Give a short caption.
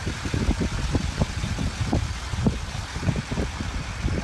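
A pickup truck's engine idling, heard as a steady low hum from inside the cab.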